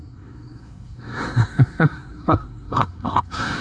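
A man's short breathy chuckles, about seven quick pulses starting a little over a second in, followed by an intake of breath.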